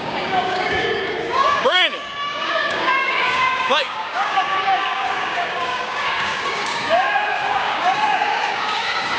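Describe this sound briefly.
Basketballs bouncing on a hardwood gym floor, with scattered thuds amid voices calling out, all echoing in a large gym.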